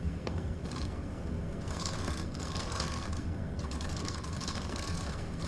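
WLtoys 124018 1/12 RC buggy handled and rolled by hand on a tabletop: rapid clicking and rattling from the truck in two spells of a second or two each, starting about one and a half seconds in and about three and a half seconds in, with a faint whine under the clicks.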